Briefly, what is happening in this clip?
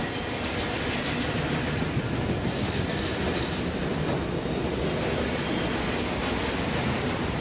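Union Pacific freight train's autorack cars rolling past close by: a steady, loud noise of steel wheels on the rails, with thin steady high tones of wheel squeal running through it.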